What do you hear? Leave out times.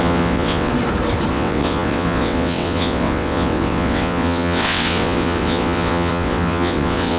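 Rice milling machinery running steadily, a dense mechanical noise with rice grain pouring through the machines and chutes.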